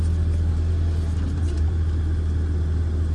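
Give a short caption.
Kobelco amphibious excavator's diesel engine running steadily, heard from the operator's cab as the boom and bucket work: a low, even drone that holds level throughout.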